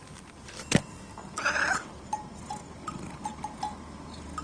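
A domestic cat gives one short meow about one and a half seconds in, with a sharp click a second before it.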